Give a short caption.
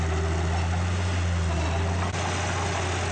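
Heavy diesel engine of earthmoving machinery running steadily with a low, even drone.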